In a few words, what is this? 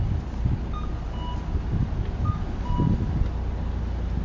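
crossing signal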